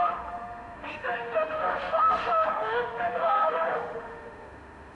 Sounds of unknown professions, mobile megaphone amplified fruit vendour in Budapest
A little red car packed with fruit and vegetables arrives at the foot of a monolithic soviet era residence building. Two men get out, one prepares to display the goods, the other walks up and down advertising what is on sale with the help of a megophone, making his voice be carried to the upmost storeys.